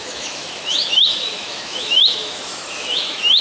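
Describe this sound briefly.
Forest birds calling.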